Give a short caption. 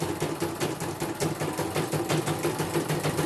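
CNY portable computerized embroidery machine stitching a design.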